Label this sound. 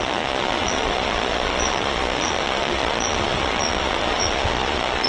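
kingfisher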